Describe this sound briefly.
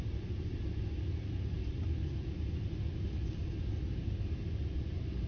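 Airliner cabin noise heard from a window seat in flight: a steady, loud low rumble of the jet engines and airflow, with a fainter even hiss above it.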